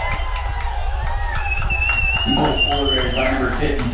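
Steady low rumble of open-field ambience. Faint, distant voices from the field and sidelines come in about two and a half seconds in.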